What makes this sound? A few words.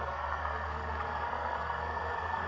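vehicle engine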